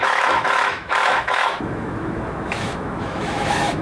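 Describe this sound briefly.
Power drill driving a screw into the pergola's wooden beam.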